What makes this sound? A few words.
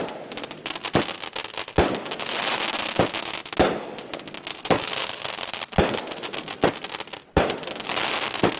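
firework cake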